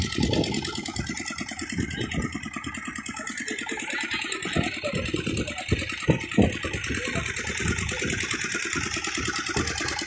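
A fishing boat's engine running steadily with a fast, even pulse, under uneven low rumbling that is loudest near the start and again about halfway through.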